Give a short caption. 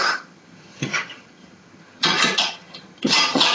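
Small clicks and rattles of hexagonal spacers being handled and fitted onto a sheet-metal amplifier chassis.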